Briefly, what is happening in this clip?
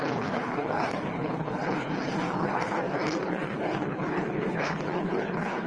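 Belgian F-16 Fighting Falcon's single jet engine, a loud, steady rush of jet noise as the fighter flies through its display manoeuvres overhead.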